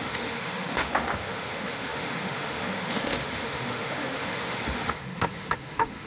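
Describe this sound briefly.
A small waterfall and stream running steadily.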